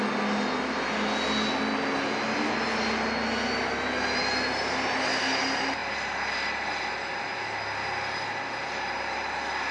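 Jet engines of a Boeing F/A-18 Super Hornet running on the ground: a loud, steady roar with a high turbine whine that climbs slowly in pitch. The sound drops a little in level about five and a half seconds in.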